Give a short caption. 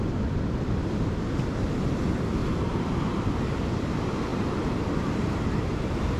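A steady wash of ocean surf on the beach, with breeze rumbling on the microphone.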